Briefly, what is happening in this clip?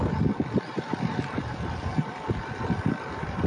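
Wind rumbling and buffeting on the microphone, irregular and low.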